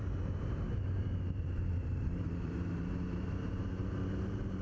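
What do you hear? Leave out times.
Triumph Street Triple's three-cylinder engine running at road speed, its pitch rising and falling with the throttle through a series of bends, over a steady rush of wind on the bike-mounted microphone.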